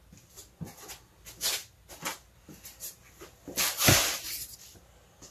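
Scattered short rustles and wipes of a microfiber towel and plastic spray bottle being handled, with a louder rustle and a dull thump about four seconds in.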